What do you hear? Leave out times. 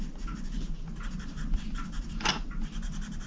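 Kelp Green Prismacolor Premier coloured pencil shading on colouring-book paper: a steady run of quick, small scratching strokes.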